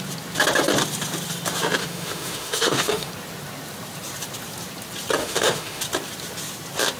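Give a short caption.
Latex balloon squeaking and scraping in short sharp rubs as a ferret paws, bites and climbs on it: about eight of them.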